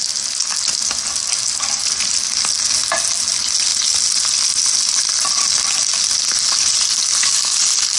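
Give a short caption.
Breakfast sausage patties sizzling steadily in hot fat in a frying pan, with a few light clicks of a metal slotted spatula against the pan as the patties are turned.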